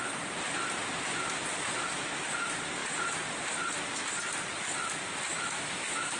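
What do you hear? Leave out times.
CD 1600 double-line hamburger box erecting machine running, forming paper carton blanks into boxes.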